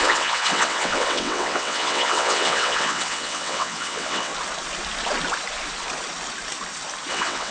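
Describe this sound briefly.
Small sea waves washing over shoreline rocks and draining back off them: a steady splashing trickle that swells and ebbs, with a few brief sharp clicks.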